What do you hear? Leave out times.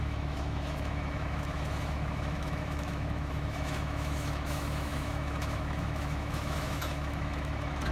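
Diesel engine of an EZ Pack Goliath rear-loader garbage truck idling.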